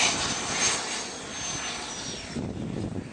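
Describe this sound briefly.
Small gas-turbine engine of a Jet Legend F-16 scale RC jet running on the ground.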